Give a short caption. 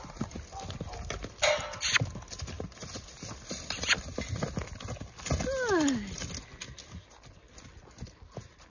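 Horse's hooves cantering on packed dirt, a run of uneven thuds and knocks as the horse circles the pen.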